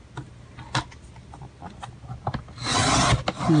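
Sliding paper trimmer cutting through a sheet of cardstock: a quick rasping stroke of under a second near the end, after two sharp clicks in the first second as the paper and cutter are set.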